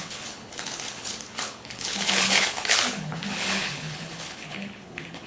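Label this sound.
plastic packet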